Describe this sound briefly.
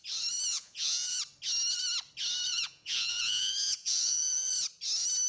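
Young long-tailed shrike (cendet) chick giving its begging call.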